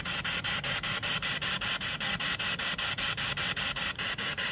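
Spirit box sweeping through radio frequencies: a steady hiss of static chopped into rapid, regular pulses, about eight a second.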